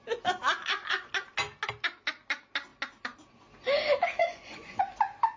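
Women laughing hard together in quick rhythmic bursts of laughter, with a louder burst of shrieking laughter about three and a half seconds in.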